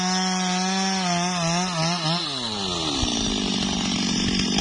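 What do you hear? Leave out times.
Stihl two-stroke chainsaw cutting into a teak trunk. It runs at high revs in three long spells, the pitch sagging and recovering as the chain bites, and drops back between them.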